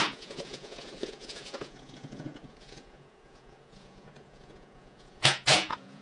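Small metal parts clicking and tapping as a brake disc and caliper are bolted onto a mini dirt bike wheel with a hex driver. There is a loud noisy burst right at the start and two sharp clacks about five seconds in.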